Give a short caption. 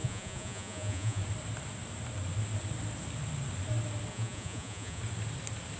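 A steady, high-pitched drone of insects, unchanging throughout, over a low rumble.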